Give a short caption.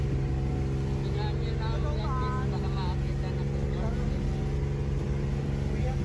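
An engine running steadily at an unchanging pitch, with people's voices talking over it.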